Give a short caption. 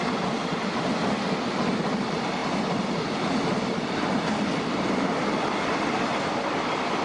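Container freight train passing close by: the sound swells as it approaches.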